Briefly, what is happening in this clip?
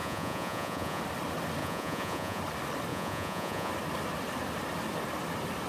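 Mountain stream sliding down a sloping rock slab in a low slide waterfall, a steady, unbroken rush of water.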